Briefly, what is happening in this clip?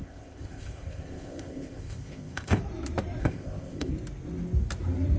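Clicks and knocks of a washing machine motor and multimeter test leads being picked up and handled on a table, over a steady low rumble.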